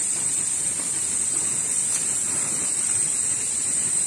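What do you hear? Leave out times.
Steady high-pitched drone of insects in the undergrowth, one even shrill hiss that does not change.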